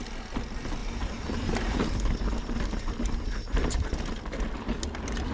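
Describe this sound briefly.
Mountain bike rolling over a rocky trail section: a steady low rumble from tyres on rock and wind on the microphone, with frequent clicks and knocks as the bike rattles over the rocks.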